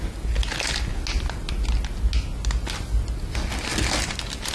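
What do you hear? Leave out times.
Plastic packaging bags crinkling and rustling in irregular bursts as items are handled in a cardboard box.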